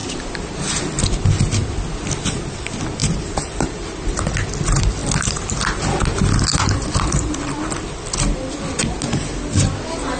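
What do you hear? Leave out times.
Glitter slime being squished and poked in a clear plastic tub, giving irregular sharp clicks and pops.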